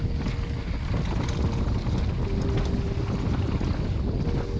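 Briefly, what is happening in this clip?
Wind buffeting an action camera's microphone and tyres rumbling over a dirt trail as a Radon Swoop mountain bike descends at speed, with scattered clicks and rattles from the bike. A faint steady buzzing tone comes and goes.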